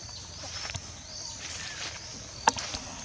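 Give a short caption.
Forest ambience.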